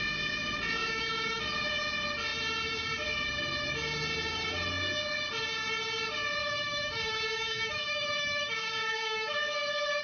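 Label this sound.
fire engine siren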